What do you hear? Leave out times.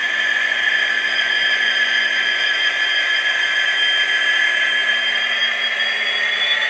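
N gauge Dapol Class 66 model locomotive running slowly, its DCC sound decoder playing diesel engine sound through a small speaker.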